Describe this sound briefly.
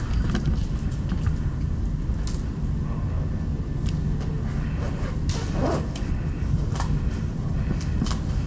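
Low rumble of movement and handling noise on a body-worn camera, with scattered faint clicks and knocks.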